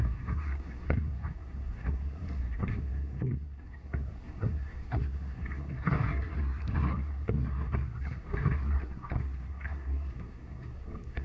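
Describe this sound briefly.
Double-bladed kayak paddle dipping and splashing in choppy sea water from a sit-on-top surf kayak, with water slapping around the hull, under a steady low rumble of wind on the microphone.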